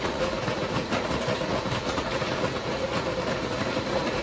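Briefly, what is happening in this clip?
Countertop blender running loud and steady, its motor whining while chunks of ice clatter and rattle against the jug as they are crushed into a liquid mix.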